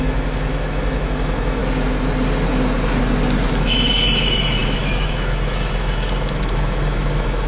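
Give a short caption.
A steady low electrical hum from running equipment.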